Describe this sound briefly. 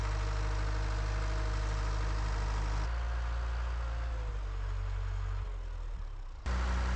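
Farm tractor engine running steadily, its block heater having let it start in the cold.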